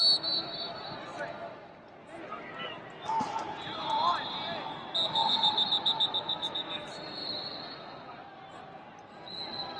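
Referees' pea whistles in a large echoing arena: a sharp blast right at the start and a long trilling blast about four and a half seconds in, over shouts from coaches and spectators.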